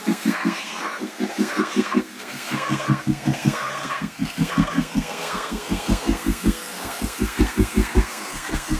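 Ryobi pressure washer running, its jet hissing as it blasts mud off a truck wheel and tire, with the pump pulsing at about six beats half a second in runs broken by brief pauses.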